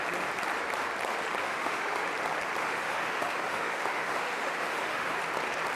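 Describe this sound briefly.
Audience applauding, a steady, unbroken round of clapping that holds at one level throughout.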